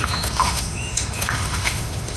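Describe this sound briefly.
Raw chicken being mixed by the cook in its spice marinade of roasted chilli powder and ground spices: faint, wet squelching with small, irregular clicks.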